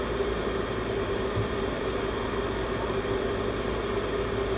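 Ozone generator running with a steady whirring hum, a constant mid-pitched tone over a low drone.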